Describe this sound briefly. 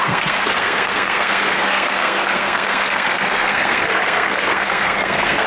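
Crowd applauding steadily as a fighter is declared the winner.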